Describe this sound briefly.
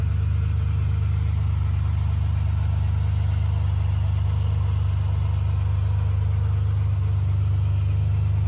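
Ferrari 550 Maranello's 5.5-litre V12 idling steadily while warming up after a cold start, heard close over the open engine bay.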